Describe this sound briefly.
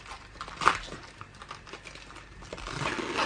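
An outer leaf of a white cabbage being peeled away from the head: crisp crackling and creaking as the leaf tears free.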